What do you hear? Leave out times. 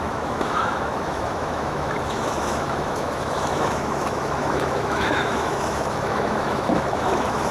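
Choppy river water rushing and splashing against a pedal-drive fishing kayak's hull, with wind on the microphone.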